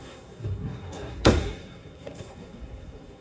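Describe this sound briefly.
Wooden kitchen drawer being wiped out with a cloth: scattered knocks and bumps of the wood.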